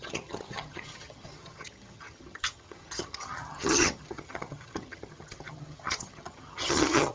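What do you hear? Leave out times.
A person slurping glass noodles from a cup and chewing, with a series of wet slurps of varying length.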